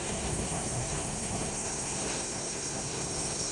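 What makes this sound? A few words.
jet engine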